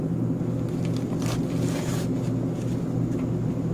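A fork cutting through the crisp fried crust of a mashed-potato patty, a few faint crunches and scrapes about one to two seconds in, over a steady low hum.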